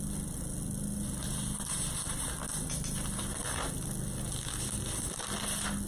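Paper pages of a Bible rustling several times as they are handled and turned, over a steady low room hum.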